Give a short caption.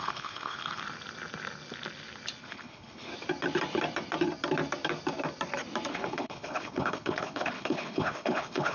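Hot water poured from a stainless kettle into a steel camping mug, rising in pitch as the mug fills.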